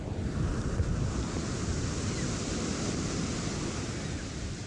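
Ocean surf washing up over sand, a steady hiss of breaking foam that swells about a second in and eases near the end.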